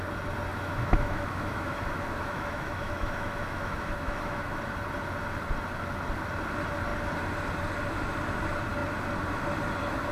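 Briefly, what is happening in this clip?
Moped engine running steadily under way, with wind and road noise.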